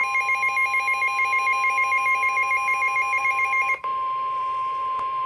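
Midland weather alert radio sounding its alarm for a NOAA Weather Radio severe thunderstorm warning: a rapidly warbling two-note alert over a steady tone for about four seconds. After a brief break, a single steady tone near 1 kHz follows, the broadcast's 1050 Hz warning alarm tone.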